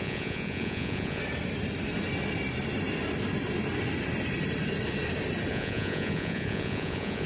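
Freight train of covered hopper cars rolling past close by: a steady rumble and rattle of wheels on the rails.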